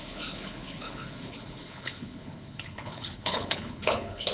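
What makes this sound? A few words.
puppy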